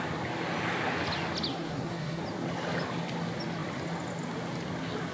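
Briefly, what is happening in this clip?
Steady wash of wind and small waves at the sea's edge, with a faint low steady hum under it, like a distant boat motor.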